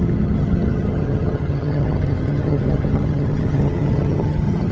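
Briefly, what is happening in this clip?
A 1951 MG TD's four-cylinder engine running under way.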